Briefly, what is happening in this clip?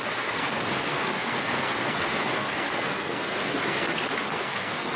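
Heavy hail mixed with rain, large hailstones of about 20 mm hitting the ground and roofs in a dense, steady downpour.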